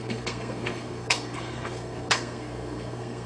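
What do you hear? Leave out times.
Steady low hum of aquarium equipment.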